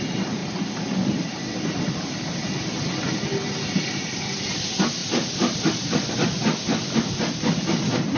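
Small steam locomotive heard from the wagon right behind it: a steady hiss of steam, then about four and a half seconds in its exhaust starts chuffing in even beats, about three a second.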